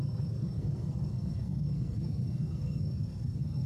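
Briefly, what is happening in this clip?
A low, steady rumble that grows slightly louder.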